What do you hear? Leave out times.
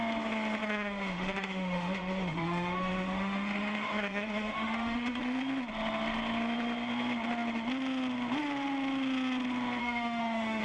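Suzuki GSX-R1000 K7's inline-four engine heard from onboard at racing speed, its pitch swelling and sinking in long sweeps with brief quick steps, over steady wind rush.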